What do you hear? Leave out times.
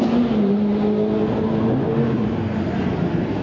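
Peugeot 106 rally car's engine revving hard, its pitch climbing and dropping again and again as the driver accelerates, lifts and shifts through the bends.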